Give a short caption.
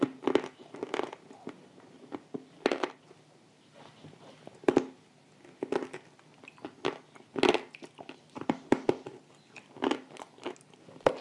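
Close-miked crunching bites and chewing of dry edible clay chunks.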